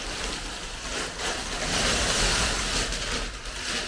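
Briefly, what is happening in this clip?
Clear plastic packaging bag crinkling and rustling as it is worked off a round fabric-covered pouch, with sharp crackles throughout.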